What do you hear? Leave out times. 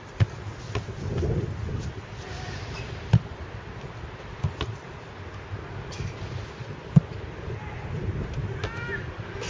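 Footballs being kicked and caught in goalkeeper drills.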